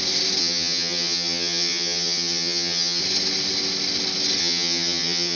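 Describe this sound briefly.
HXE-9/13DT medium wire drawing machine running.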